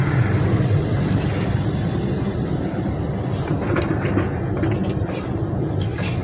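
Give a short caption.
Shantui SE135 hydraulic excavator's diesel engine running steadily close by.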